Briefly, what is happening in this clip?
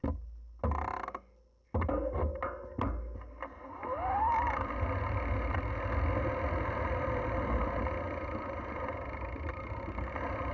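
Bicycle rolling along a rough paved lane: wind buffeting the microphone and tyre-on-asphalt noise, with sharp knocks and rattles over bumps.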